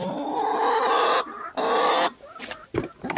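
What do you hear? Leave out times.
A flock of chickens, hens and a rooster, clucking close up.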